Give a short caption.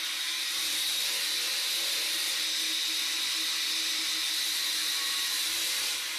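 Sugarcane peeling machine running steadily, its scraping head working on a cane stalk fed through it. The sound is a loud, even rushing whirr with a high steady whine over it.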